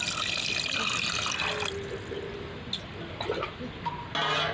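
A thin stream of water pouring and splashing into a clay pot full of small fish as they are rinsed. A brief louder noise comes near the end.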